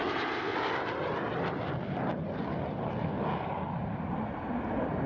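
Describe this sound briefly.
F-16 fighter jet's single Pratt & Whitney F100 turbofan running loud and continuous in a display pass, with sweeping shifts in tone as the jet moves across the sky.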